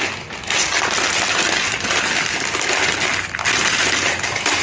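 Plastic instant-noodle packaging crinkling and crackling as it is torn open and handled, continuously, with one sharper crackle near the end.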